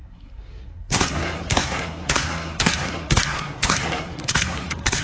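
Black Aces Tactical FD12 semi-automatic bullpup 12-gauge shotgun firing suppressed through a SilencerCo Salvo 12 can. It fires a rapid string of about eight or nine shots, roughly two a second, starting about half a second in.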